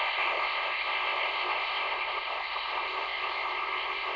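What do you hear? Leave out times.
CB radio static: a steady, thin hiss from the set's speaker on the 27 MHz band, with no voice coming through.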